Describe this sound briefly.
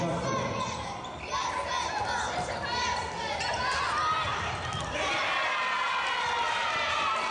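A futsal ball being kicked and bouncing on a sports-hall floor, with children's voices shouting over the play.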